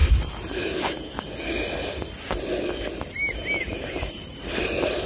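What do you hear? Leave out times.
Steady high-pitched drone of insects.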